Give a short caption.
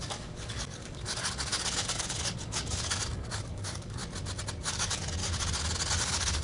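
A small piece of sandpaper rubbed by hand along the edge of a foam mold, a scratchy rasp of many quick short strokes that breaks (rounds) the edge.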